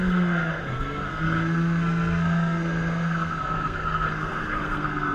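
Ford 6.0L Power Stroke turbo-diesel V8 pickup pulling a sled at full throttle. The engine note dips in pitch about half a second in, then holds steady, stepping a little lower near the end.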